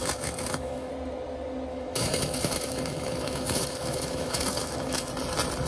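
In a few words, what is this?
arc welder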